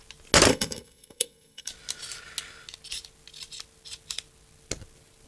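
Metal-on-metal handling of a Benchmade 940 folding knife being taken apart with pliers: one sharp click less than half a second in, then a brief scrape and scattered light clicks as the stuck pivot is worked free.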